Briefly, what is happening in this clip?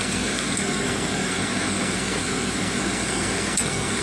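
Tascam DA-20 MKII DAT deck fast-searching its tape for the next track: a steady mechanical hum and hiss from the running transport.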